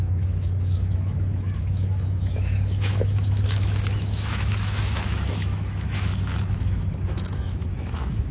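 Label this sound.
duck wings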